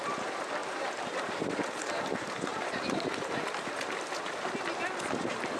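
Footsteps of a large field of runners on a wet tarmac road, a dense irregular patter of footfalls, with voices of runners and spectators in the background.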